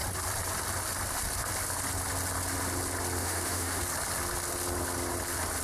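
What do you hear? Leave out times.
Water from a newly installed submersible well pump gushing up out of the open well pipe and splashing onto the ground, a steady rushing with a low hum underneath. This is the pump's first run, flushing dirty, chlorinated water out of the well.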